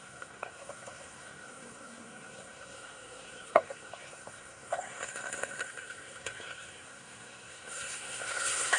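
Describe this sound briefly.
Onions sizzling in hot oil in an earthenware pot, stirred with a spatula that scrapes and clicks against the clay.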